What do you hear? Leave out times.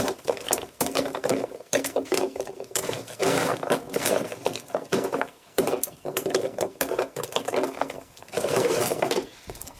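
Oyster shells clacking and scraping on a wooden table as live oysters are sorted and counted into piles by hand: a rapid, irregular run of hard clicks and knocks over a steady low hum.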